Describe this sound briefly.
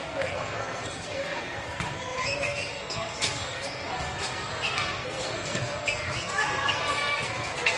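Basketball game in a large, echoing gym: a ball dribbled on the hardwood court, short sneaker squeaks, and players' and spectators' voices in the background.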